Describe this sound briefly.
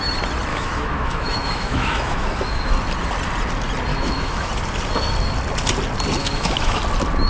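Steady rush of a strong current moving around the kayak.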